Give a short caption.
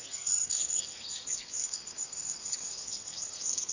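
A continuous high-pitched chorus of songbirds trilling and chirping over steady insect chirping in scrubland.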